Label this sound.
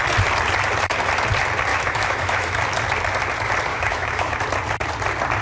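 applause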